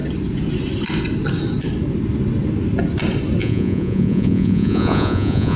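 A few light, sharp clicks, about three spread over a few seconds, from hands working a mirrorless camera onto a gimbal's mounting plate, over a steady low background rumble.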